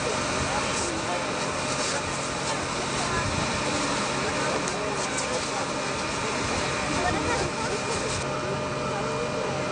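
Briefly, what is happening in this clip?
A siren winding down in pitch.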